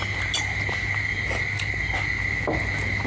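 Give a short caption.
Scattered short clicks and clinks of spoons, bowls and eggshells as balut eggs are peeled and eaten, over a steady high-pitched whine and a low hum.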